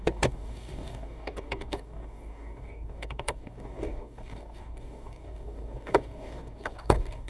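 Plastic center dash bezel of a 2001 Toyota Camry being pulled loose by hand, with scattered sharp clicks and snaps as its retaining clips let go: a pair near the start and three more spread over the last few seconds. The clips come free without breaking.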